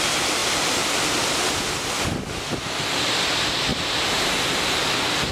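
Strong storm wind rushing through the trees in steady gusts, with wind buffeting the microphone in low thumps; a short lull comes about one and a half seconds in.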